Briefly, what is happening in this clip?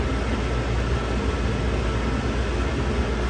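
Steady background noise: an even hiss over a low hum, with no distinct sounds standing out.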